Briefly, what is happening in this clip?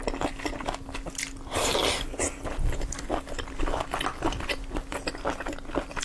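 Close-miked chewing and biting of dipped sea snail meat: a dense run of wet mouth clicks and smacks.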